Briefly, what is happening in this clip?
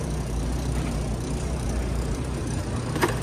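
Steady low hum of a refrigerated bakery display case, with a few light clicks and rattles.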